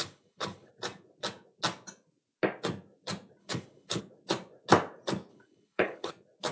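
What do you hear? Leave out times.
Chef's knife slicing scallions thinly on a cutting board.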